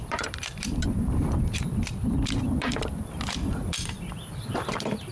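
Glock pistol being worked by hand: a run of sharp metallic clicks and clacks from its slide and action. The pistol is failing to cycle junk 9mm ammunition: backward-seated bullets, stubby rounds and odd hollow points.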